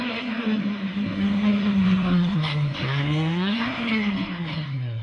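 A small hatchback rally car's engine coming off the throttle into a hairpin: its pitch falls, rises once briefly about three and a half seconds in, then drops away as the car slows, with tyres squealing as it slides round the bend.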